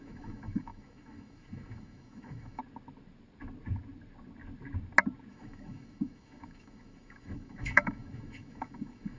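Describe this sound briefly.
Low, uneven rumble of a sportfishing boat on choppy water.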